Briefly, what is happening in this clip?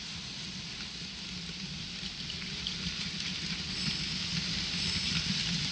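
Model railway freight train of flatcars rolling past on the track.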